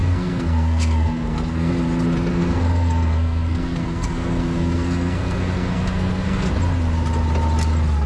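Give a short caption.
Side-by-side UTV engine running under load, its note rising and falling several times with a few sudden jumps in pitch as the throttle is worked, over a heavy low rumble.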